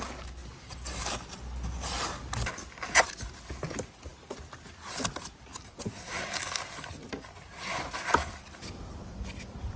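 A metal spoon scooping and scraping the flesh out of a halved watermelon, in repeated crunching strokes about once a second, with a sharp click a little under three and a half seconds in.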